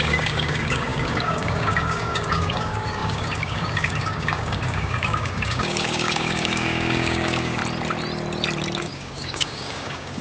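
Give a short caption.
Water from an outdoor brass tap pouring into a clay jug as it fills, a steady splashing stream. A hollow tone from the jug comes in after a sharp click and jumps higher in pitch as the jug nears full.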